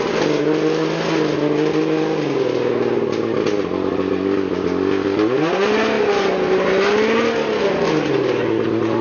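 Ford Fiesta rally car's engine revved hard while the car is stuck in a muddy ditch, its wheels spinning as it tries to pull itself out. The revs climb and hold for a couple of seconds, drop back, then climb and hold again about five and a half seconds in before falling once more.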